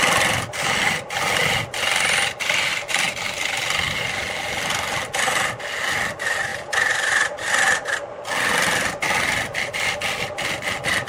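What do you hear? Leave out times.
Turning tool cutting a spinning wooden blank on a wood lathe.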